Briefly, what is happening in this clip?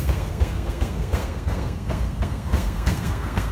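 R62A subway train pulling out of the station, its cars passing close with a steady low rumble and a quick clicking of wheels over the rail joints.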